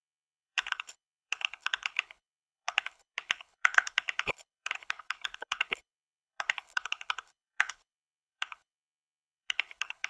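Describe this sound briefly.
Mechanical keyboard typing in quick runs of keystrokes, broken by short pauses.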